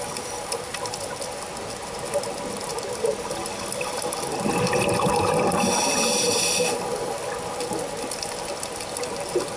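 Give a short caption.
Scuba diver breathing through a regulator underwater.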